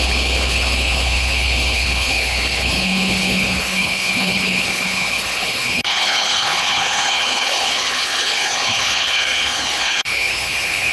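Handheld machine polisher with a foam pad running steadily on car paint: a steady motor whir and pad buzz as the paint is machine-polished. The sound changes abruptly about two-thirds of the way through and again near the end.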